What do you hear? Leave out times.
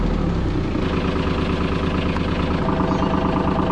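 Engine of a side-by-side UTV running steadily as it drives along the beach.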